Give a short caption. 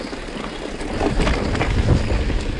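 Electric mountain bike riding down a rocky dirt singletrack, heard from a body-mounted camera: wind rumbling on the microphone, tyres on dirt and stones, and the bike knocking and rattling over the bumps.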